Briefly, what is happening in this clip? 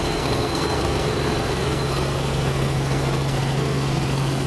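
Robinson R44 helicopter in flight, heard inside the cabin: the steady drone of the rotor and six-cylinder Lycoming piston engine.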